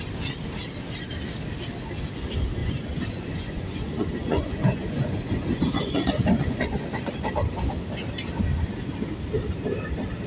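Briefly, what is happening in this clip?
CSX freight train's open-top hopper cars rolling past at close range: a steady rumble of steel wheels on rail with continual clicking and rattling.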